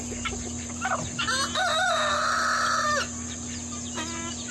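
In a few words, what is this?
rooster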